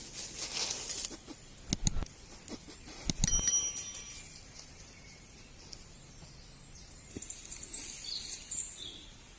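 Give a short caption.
Bursts of rustling and crinkling from plastic stretch-wrap and dry leaf litter as someone moves about.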